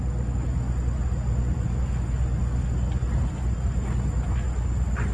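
Insects trilling: one steady high-pitched tone, over a low steady rumble.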